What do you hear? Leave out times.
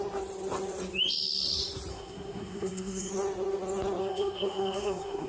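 Bees buzzing around the flowers of a blooming holly tree: a faint, steady hum.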